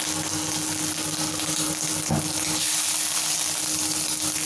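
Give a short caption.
Butter melting and sizzling in a hot stainless-steel wok, pushed around with a wooden spatula.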